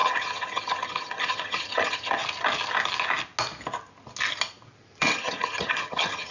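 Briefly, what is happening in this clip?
A spoon stirring cocoa powder into pancake batter in a glass bowl, scraping and clinking against the glass.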